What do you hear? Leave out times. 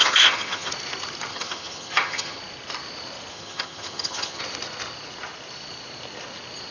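Scattered light metal clicks and clinks of a thin metal tool working against a propane tank's level gauge head as it is turned.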